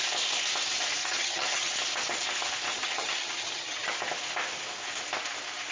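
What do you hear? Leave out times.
Fresh spinach and baby kale dropped into hot safflower oil in a preheated wok.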